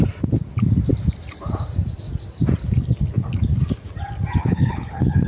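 Close-up slurping and chewing of Maggi noodles, with irregular wet smacks. A small bird calls in a quick run of high chirps, and a rooster crows once near the end.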